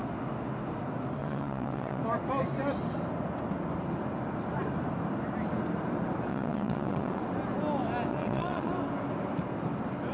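Short distant shouts from players on a soccer field, twice, over a steady low outdoor rumble, with one sharp knock near the end.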